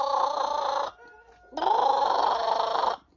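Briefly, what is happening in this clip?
A person making three long, rolled trilling calls at the turkeys to coax them into gobbling; each call holds a steady pitch with a rapid flutter through it, and the turkeys do not answer.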